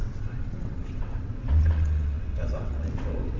Museen Dahlem, Berlin, Germany - steps hearer
walk, wooden floor and sonic scape at Museen Dahlem, "Probebühne 1", sounds of paper, small talks
Deutschland, European Union, 19 May 2013